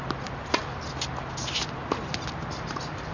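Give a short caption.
Tennis court ambience: a steady background hum and hiss with scattered, irregular sharp clicks and knocks.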